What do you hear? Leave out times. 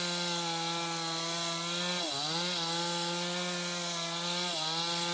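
Chainsaw running at high revs while cutting through timber for lumber.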